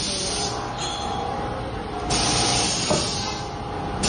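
Semi-automatic paper tray forming machine cycling: a burst of air hiss about every two seconds, each lasting about a second, over a steady machine hum. A sharp knock about three seconds in.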